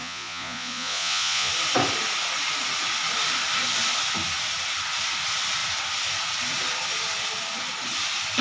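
Sambal sauce in a hot wok sizzling and hissing as a little hot water is poured in. The hiss swells about half a second in and eases near the end, with a couple of short clinks from the cooking utensil.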